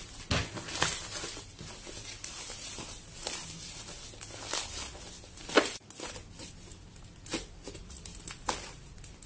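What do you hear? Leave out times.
Fluffy slime made of white glue and shaving cream being stretched, folded and squeezed by hand, giving off irregular small clicks and pops, with a few louder snaps.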